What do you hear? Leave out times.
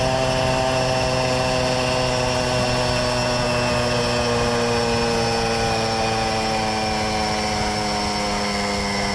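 Puch Maxi Newport moped's two-stroke engine running at speed through a Proma GP expansion-chamber exhaust.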